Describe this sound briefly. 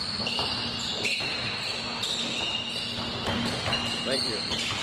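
Indoor pickup basketball in an echoing gym: a basketball dribbled on the hard court, sneakers squeaking, and players' indistinct shouts and chatter, over a steady low hum.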